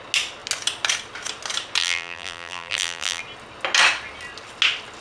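Metal garlic press being worked open and shut, giving a run of sharp, irregular metallic clicks and clacks, with a louder clack about four seconds in and another near the end.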